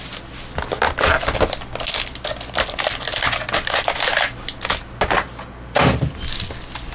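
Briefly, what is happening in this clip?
Plastic shrink wrap and foil card-pack wrappers crinkling and tearing as they are pulled open by hand, in irregular crackly bursts.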